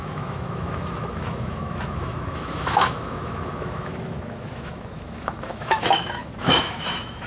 City of Chicago recycling bins - recycling on World Listening Day
World Listening Day, taking bags of recyclable waste out of car, tossing into large city dumpsters near Chicago Center for Green Technology, WLD
Chicago, IL, USA